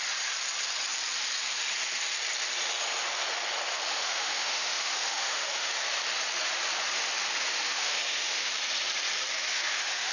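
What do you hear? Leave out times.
HO scale model train running on sectional track: the wheels clatter over the rails and the motor and gears whir.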